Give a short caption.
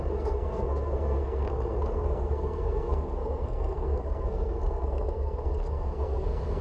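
Steady travel noise from a moving vehicle: a constant low rumble with an even mid-range drone that does not change.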